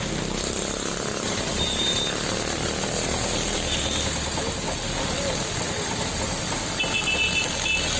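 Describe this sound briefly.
Steady outdoor background noise: a low rumble under an even hiss.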